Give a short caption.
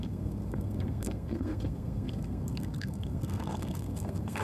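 Close-miked chewing of raw-fish sashimi and nigiri sushi: soft, wet mouth clicks and smacks, irregular and many, done loudly on purpose.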